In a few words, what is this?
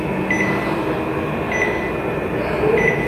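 copier control panel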